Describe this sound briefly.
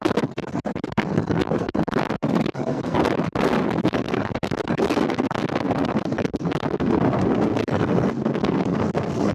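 Ride noise of a 1934 English Electric Blackpool boat tram, an open-topped streetcar, running along the track, heavy wind rushing over the microphone in the open car. It is loud and steady throughout, with irregular short knocks and buffets.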